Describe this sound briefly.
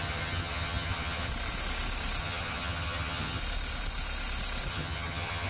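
Toyota Hiace engine idling steadily, with a steady hiss over it, running with its turbo kit newly replaced.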